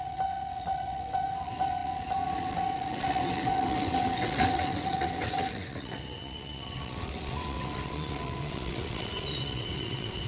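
Railway level-crossing warning bell ringing about twice a second over the low rumble of a CC 201 diesel-electric locomotive passing. A little past halfway the bell stops and motorbike engines take over as the crossing reopens, with a couple of high, steady beeps.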